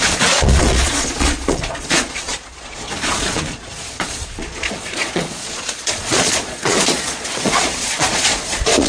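Footsteps crunching and scuffing over debris and scattered papers on the floor, in irregular knocks and rustles, with one heavy thump about half a second in.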